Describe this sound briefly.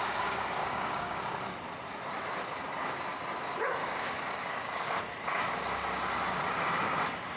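Heavy truck's diesel engine idling steadily.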